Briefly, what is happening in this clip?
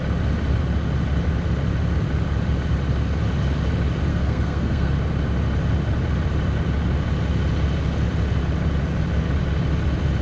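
Ram pickup's Cummins inline-six turbo diesel idling steadily with the truck stopped.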